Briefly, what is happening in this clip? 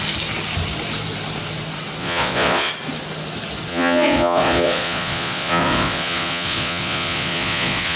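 Chopped onion and tomato sizzling as they fry in hot coconut oil in a non-stick pan while being stirred with a wooden spatula.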